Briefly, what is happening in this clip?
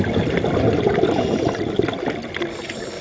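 Scuba breathing through a regulator underwater.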